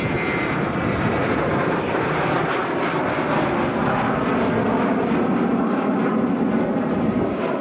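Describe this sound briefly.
F-16 fighter jets on landing approach with gear down.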